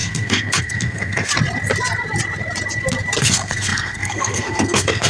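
Scattered sharp knocks and taps from a bat-and-ball game on a concrete roof: the ball bouncing and being struck, a couple of knocks about half a second in and a quick pair near the end. A faint steady high whine runs underneath.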